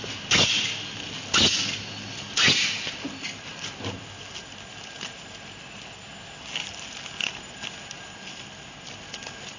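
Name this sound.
packing machine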